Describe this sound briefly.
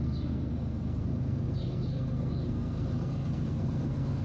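Double-stack container freight train rolling past, steel wheels clattering on the rails.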